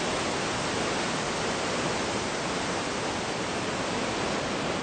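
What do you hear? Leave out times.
Waterfall with a drop of over 20 m, falling down a rock cliff.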